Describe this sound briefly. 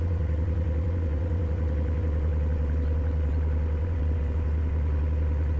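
Narrowboat's engine running steadily while under way: an even low drone with a steady hum above it.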